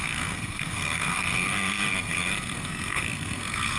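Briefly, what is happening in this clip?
Many sport quad bike (ATV) engines idling together in a queue, a steady low engine drone.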